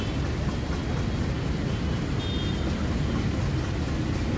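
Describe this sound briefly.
Diesel locomotive engine rumbling low and steady as the train nears the closed level crossing.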